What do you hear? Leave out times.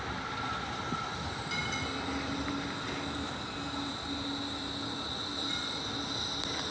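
Melbourne B-class tram coming into a stop close by: steel wheels rumbling on the track.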